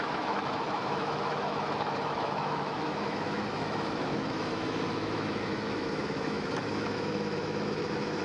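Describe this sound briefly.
Engine of a 7¼ inch gauge miniature GP40 diesel-outline locomotive running steadily as it hauls the train.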